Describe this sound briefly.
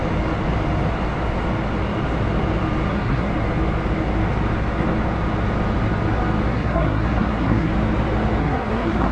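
Cabin noise of a Keihan 8000 series electric train running along the line: a steady rumble of wheels and running gear with a faint whine over it.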